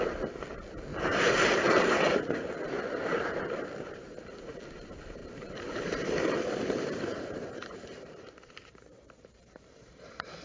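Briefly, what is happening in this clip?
Skis scraping and carving over packed snow through a series of turns.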